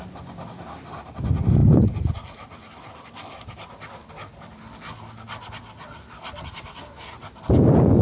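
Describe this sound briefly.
Ballpoint pen scribbling on lined notebook paper, a faint steady scratching, broken by several loud, low, muffled puffs at irregular intervals.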